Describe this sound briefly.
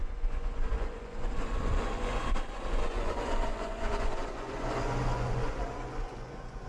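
Tractor engine running as the tractor drives with its mowers mounted, a heavy rumble throughout with a steady whine and some rattling over it.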